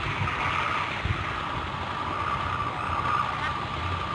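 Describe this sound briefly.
Wind buffeting the microphone in a low, uneven rumble.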